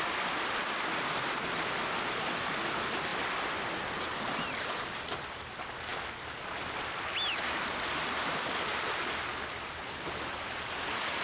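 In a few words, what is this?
sea waves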